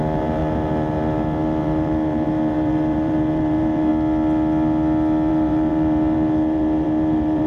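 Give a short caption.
Airbus A320 cabin noise in flight: the jet engines' loud, steady drone heard inside the cabin, a strong hum with several steady tones over a rushing noise.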